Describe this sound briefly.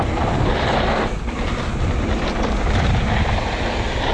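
Mountain bike riding a downhill trail: wind buffeting the microphone over tyre noise on dirt, with scattered knocks and rattles from the bike.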